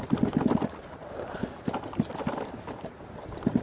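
2018 RadRover fat-tire electric bike jolting over rough, grassy ground: quick clusters of knocks and rattles from the bike, with a dense burst at the start, a few single knocks in the middle and another burst near the end.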